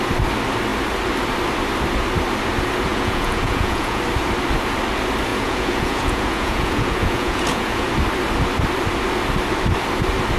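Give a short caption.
Steady air noise from a running room fan, with a fluctuating low rumble of air buffeting the microphone.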